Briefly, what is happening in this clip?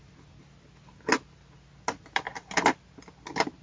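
Plastic bento lunch box and its plastic cutlery being handled and fitted together: an irregular run of light clicks and clacks, some in quick clusters.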